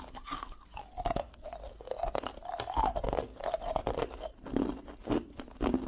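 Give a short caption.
Ice cubes being bitten and chewed close to a clip-on microphone: rapid, dense crunching and cracking of hard ice.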